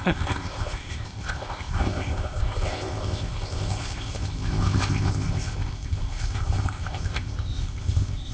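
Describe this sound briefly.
A horse wading through a muddy reservoir into deep water, the water splashing and sloshing around its legs and body.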